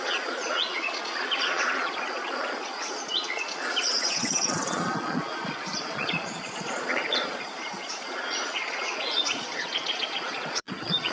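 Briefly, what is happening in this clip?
Outdoor countryside ambience: scattered small-bird chirps over a steady, thin high-pitched buzz.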